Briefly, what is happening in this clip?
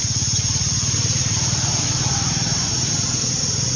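Outdoor ambience.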